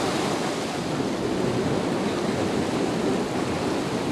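Fast current rushing and churning through a concrete-lined canal, a steady loud rush of water.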